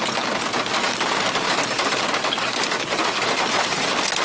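Light rain pattering steadily on the roof of a car, heard from inside the cabin, with one sharper click near the end.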